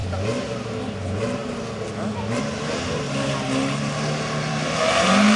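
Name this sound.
race car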